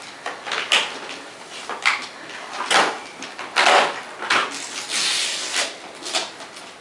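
Wrapping paper on a gift box rustling and tearing in short, irregular bursts as it is unwrapped by hand, with a longer crinkling rustle about four and a half seconds in.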